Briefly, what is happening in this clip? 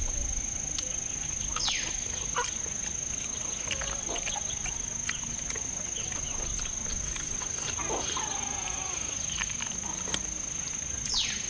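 People chewing and gnawing meat off rib bones held in their hands, with wet smacking and short murmured 'mm' sounds, over a steady high-pitched insect drone.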